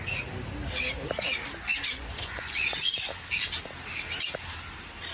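Caged budgerigars and cockatiels squawking and chirping: short, sharp high calls in irregular clusters, with one louder call about four and a half seconds in.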